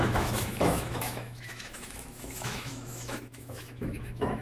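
Dishes and utensils clinking and knocking, with two sharp knocks in the first second and then quieter clatter.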